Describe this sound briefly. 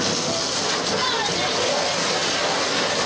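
Water cannons on a pirate-ship water-shooting game spraying steadily, a continuous gush of water jets, with fairground voices behind.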